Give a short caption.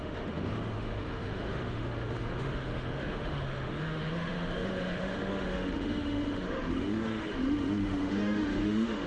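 Off-road motorcycle engine running under changing throttle.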